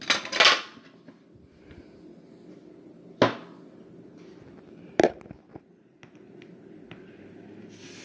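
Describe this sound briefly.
Handling noises at a tabletop.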